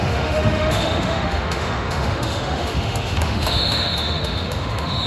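Basketball game sounds in a large gym: a ball bouncing on the hardwood court, with high shoe squeaks on the floor in the second half, over the hall's steady din.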